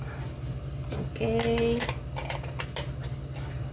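A few light, scattered clicks and taps from hands handling kitchenware over a steady low hum.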